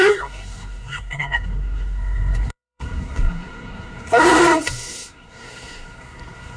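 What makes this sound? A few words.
train horn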